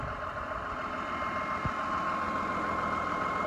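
Tractor engine idling, a steady even hum.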